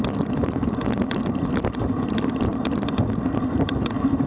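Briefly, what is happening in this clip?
Steady wind rush on the microphone and road rumble from a road bike riding at speed, with many small clicks and rattles.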